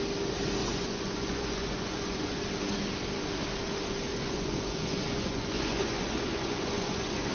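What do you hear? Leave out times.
CNC nesting router's spindle routing a wood panel: a steady whining tone over a steady rush of machine and dust-extraction noise.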